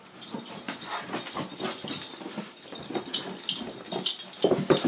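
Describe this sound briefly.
A border collie and a boxer playing.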